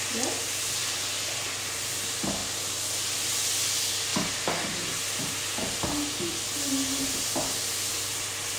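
Beef and spices frying in oil in a pan, a steady sizzle, with a utensil stirring and knocking against the pan now and then.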